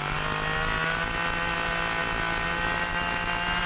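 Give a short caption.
Small two-stroke brush cutter engine starting up.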